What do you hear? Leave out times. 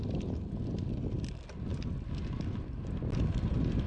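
Wind buffeting the microphone of a chest-mounted GoPro on a moving road bike.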